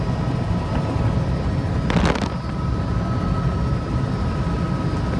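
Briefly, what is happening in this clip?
Helicopter heard from on board: a steady, loud rotor and engine din, heaviest in the low end.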